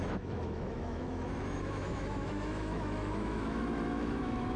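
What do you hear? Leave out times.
Can-Am Renegade 850 X xc quad's V-twin engine running under way, its pitch rising and falling as the throttle opens and eases.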